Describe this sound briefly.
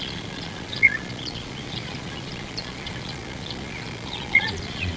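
Wild birds chirping and calling, many short high calls overlapping, with a few louder single chirps standing out, over a low steady outdoor background noise.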